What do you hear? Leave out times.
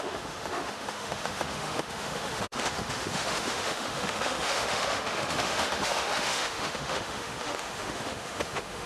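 Classic two-stroke Vespa scooter engines running on the move, mixed with heavy wind and road noise.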